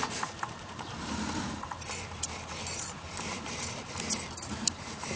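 Handling noise: a run of small, scattered clicks and light rubbing as the turret's steel body, with its pressed-on plastic indexing ring, is picked up and turned over by hand.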